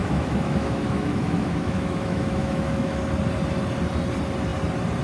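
Amada COMA 567 CNC turret punch press running under power: a steady machine hum with low rumble and a faint steady tone, and no punch strokes.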